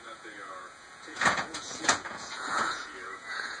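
College football TV broadcast playing in a small room, with a commentator's voice heard faintly through the TV speaker. Two short sharp clicks come about a second and a half and two seconds in.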